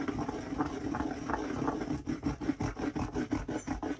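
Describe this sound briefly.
Pestle pounding and grinding pepper and lovage in a mortar.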